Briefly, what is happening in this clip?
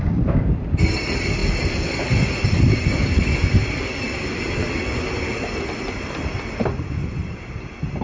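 Freight train wagons passing, with a low rumble and wheels clicking over rail joints.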